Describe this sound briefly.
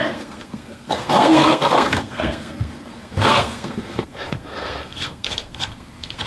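Notched trowel scraping and combing thin-set mortar across the shower subfloor.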